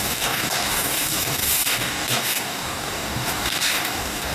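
Cardboard packaging and books being handled on a wooden table: rustling with a few light knocks and clicks, about a second in, after two seconds and near the end.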